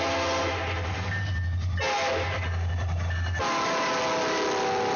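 Norfolk Southern diesel locomotive's air horn sounding a loud chord in blasts as the lead unit passes close by, with the low rumble of the diesel engines under it. The horn fades about a second in, gives a short blast near two seconds, then comes back strongly for a long blast from about three and a half seconds in.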